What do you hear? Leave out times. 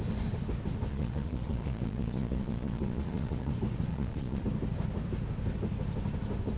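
Indian express passenger train running along the track, heard from on board: a steady rumble of wheels on the rails.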